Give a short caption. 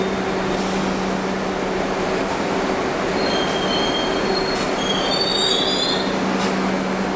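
R62 subway train pulling into an underground station: a steady rumble and hum of the train running along the platform, with high wheel and brake squeals several times.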